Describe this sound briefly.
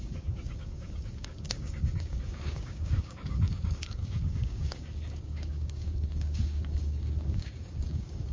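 Low flames of a prescribed ground fire burning through dry pine needle litter, giving scattered sharp crackles, over an irregular low rumble of wind on the microphone.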